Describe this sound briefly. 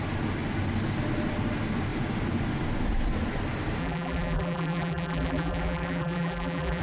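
Combine harvester running steadily while harvesting corn, heard from inside its cab as a constant machine drone and rumble.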